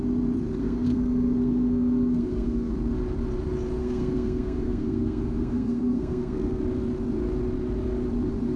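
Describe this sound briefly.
Kubota U-35-4 mini excavator running steadily at working revs.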